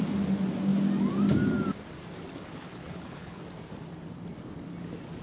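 Big outboard motors on fast sport-fishing boats, a triple Mercury 300 rig and then a quad Mercury 450R rig, running at speed through choppy water: a steady engine drone over the hiss of spray and wind. A short rising whistle-like tone comes in just before the sound drops abruptly about one and a half seconds in to a quieter drone and rush of water.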